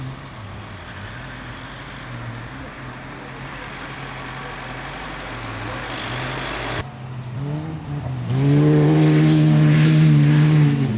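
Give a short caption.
Autocross cars racing on a dirt track, their engines revving up and dropping back again and again through gear changes.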